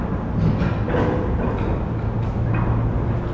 Sèvres, France - Barge pontoon
A pontoon makes big noises with the waves on the Seine river.